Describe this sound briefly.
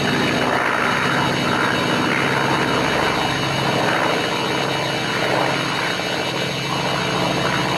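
A North American B-25 Mitchell bomber's twin radial engines droning as it flies overhead.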